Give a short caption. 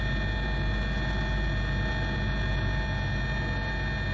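Steady drone of a helicopter's engine and rotor, with several steady humming tones.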